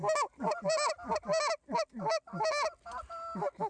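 Canada goose calling, loud and close: a quick, even run of honks and clucks, about three a second, each breaking from a low note to a high one, with one held note around three seconds in. It is the hunters' goose call working a flock in to land.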